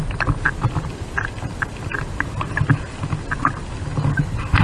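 Small choppy waves slapping and splashing against a waterproof action camera held at the water surface, with scattered light clicks and a low rumble of water on the housing. A louder splash comes near the end.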